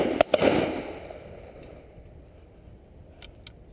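Two shotgun shots about half a second apart at the start, each followed by a rolling echo that dies away over a second or so. A few faint pops sound near the end.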